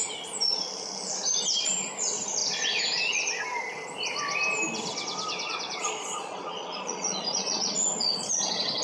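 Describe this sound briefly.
Dawn chorus of garden songbirds, with wren and blackbird among them: overlapping songs and many short, fast, ringing trills follow one another without a break. A steady low rumble of distant road traffic runs underneath.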